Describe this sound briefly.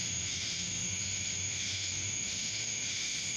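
Chorus of singing insects, which the uploader calls cicadas: a continuous high-pitched trill with a steady, rhythmic pulsing over it.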